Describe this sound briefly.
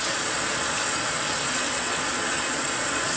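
Water tap running steadily into a sink, rinsing shampoo out of a doll's hair.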